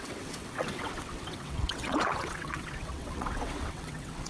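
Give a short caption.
Canoe paddle dipping and pulling through calm water.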